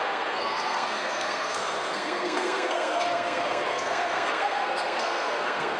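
Futsal game noise in an echoing sports hall: a steady hubbub of crowd voices, with short high squeaks of players' shoes on the court and the knock of the ball scattered through it.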